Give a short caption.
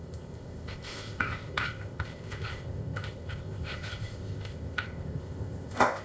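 Chef's knife cutting a jalapeño on a plastic cutting board: scattered single knife taps as it is sliced into strips.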